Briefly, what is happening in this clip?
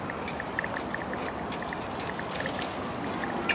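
Steady rushing outdoor noise on a handheld camera's microphone, mostly wind, carried while walking along a park path. Short, faint, high chirps repeat irregularly over it.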